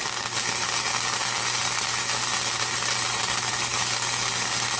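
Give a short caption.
Flux-core wire-feed welder arc crackling and sputtering while welding on a steel mower deck, in two long beads.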